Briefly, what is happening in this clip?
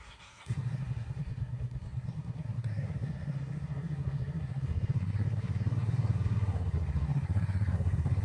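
Kawasaki Brute Force ATV engine running.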